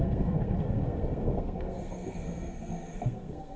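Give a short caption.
Scuba diver breathing through a regulator, heard underwater.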